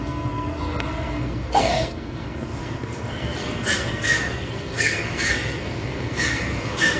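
A bird chirping outside: short repeated high chirps, about two a second, starting about three seconds in, over a steady low rumble. A single short noisy burst about one and a half seconds in.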